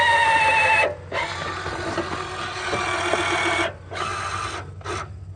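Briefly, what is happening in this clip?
Electric steering actuator on a Husqvarna YTH2348 lawn tractor whining as it steers the tractor left and right.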